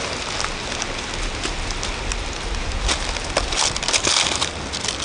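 Dry leaves crinkling and crackling as a person shifts and works on them, with a cluster of louder crackles about three and a half seconds in.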